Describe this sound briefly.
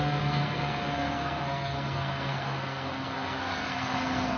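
Motor-driven civil-defence siren winding down after its test signal: the rotor coasts and its low hum slowly sinks in pitch, over a haze of traffic noise.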